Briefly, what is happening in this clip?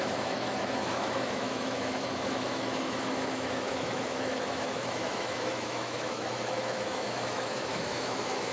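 No. 4A Warner & Swasey turret lathe running under power, a steady mechanical hum and whir from its drive motor and gearing.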